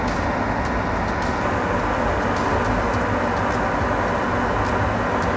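Steady fan-like noise with a faint low hum running under it, and a few faint light ticks.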